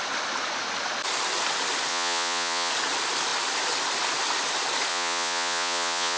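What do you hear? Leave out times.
Steady rushing of a stream, water spilling over a small stone weir into a pond. Its tone shifts abruptly a few times.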